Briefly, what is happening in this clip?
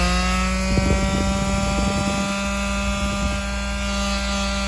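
Black & Decker quarter-sheet palm sander switched on with a click.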